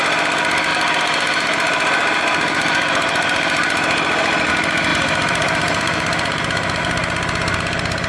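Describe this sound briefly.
Kubota RT140 walking tractor's single-cylinder diesel engine running steadily while pulling a loaded rice trailer through deep mud.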